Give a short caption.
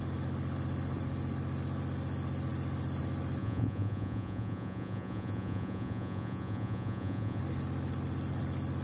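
Steady low drone of the fishing boat's engine running.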